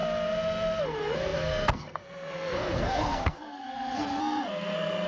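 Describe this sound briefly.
FPV quadcopter's brushless motors whining steadily as heard from its onboard camera, the pitch shifting up and down with the throttle.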